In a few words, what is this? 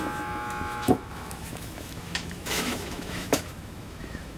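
room tone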